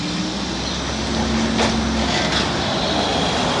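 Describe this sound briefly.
Mack MR rear-loader garbage truck's diesel engine idling.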